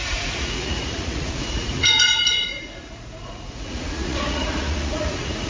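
Steady low workshop rumble, with one brief, high-pitched, horn-like tone about two seconds in, lasting about half a second.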